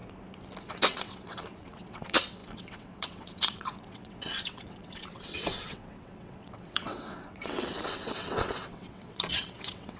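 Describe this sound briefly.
Close-mic eating of Samyang black bean (jjajang) noodles: utensils clicking and scraping against the bowl, with chewing.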